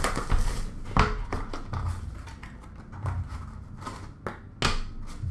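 Hands opening a cardboard trading-card box: the box and its packing rustle, with a few sharp clicks, about half a second in and twice near the end.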